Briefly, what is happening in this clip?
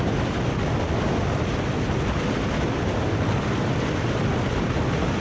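Steady wind rushing over the bike-mounted action camera's microphone as a mountain bike rolls fast down an asphalt road, with the tyres humming on the tarmac underneath.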